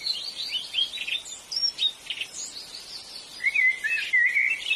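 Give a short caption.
Wild birds calling and singing.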